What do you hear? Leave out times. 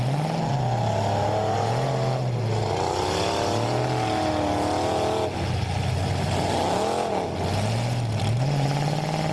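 Demolition derby car's engine idling steadily.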